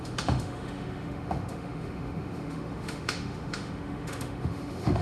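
Spatula clicking and scraping against a ceramic mixing bowl while scooping out cream cheese frosting: scattered light taps, with a louder knock near the end.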